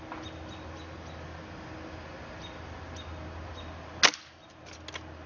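A single sharp gunshot about three and a half seconds in, followed a second later by two faint clicks, over a steady low hum and faint high bird chirps.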